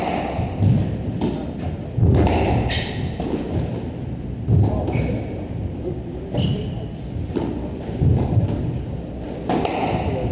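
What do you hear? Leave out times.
A squash rally.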